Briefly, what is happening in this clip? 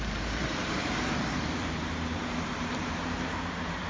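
Road traffic on a busy road: a steady rush of tyres and engines.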